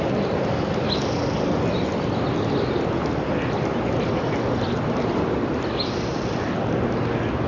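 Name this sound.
duck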